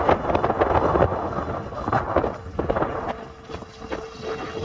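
Wind buffeting the microphone of a phone carried on a moving e-bike, over road rumble, with scattered clicks and a faint steady hum beneath. The wind is strongest at first and eases a little past halfway.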